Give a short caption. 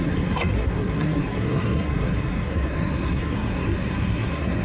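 Town street ambience dominated by road traffic: vehicles running past with a steady low rumble, and a few brief pitched engine or horn sounds.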